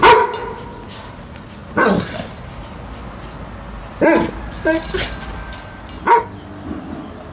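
A dog barking: about five single barks spaced a second or two apart, the first the loudest.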